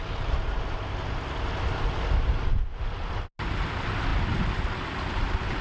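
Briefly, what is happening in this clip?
Bukh Juno tractor's diesel engine running steadily under load while pulling a plough through the ground.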